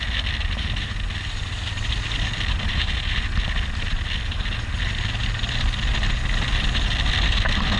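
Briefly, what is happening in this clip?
Wind rushing over the microphone of a motorcycle rider's helmet camera, with a low rumble from the motorcycle underneath.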